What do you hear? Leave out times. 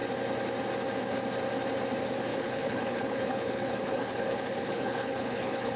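A Clausing metal lathe running steadily with a constant mechanical hum, as its tool bit takes a slow, fine-feed cut along a tractor generator armature's copper commutator.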